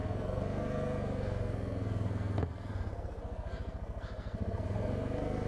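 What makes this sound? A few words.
motorcycle engine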